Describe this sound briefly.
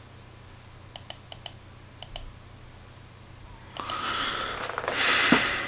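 Computer mouse clicking on drop-down menus.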